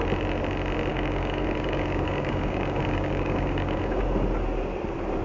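Car engine running steadily at low speed, a low even hum heard from inside the cabin as the car creeps along a snowy street.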